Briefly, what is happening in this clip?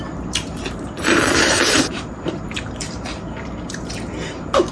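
Eating at the table: crunching and chewing of yeolmu (young radish) kimchi noodles.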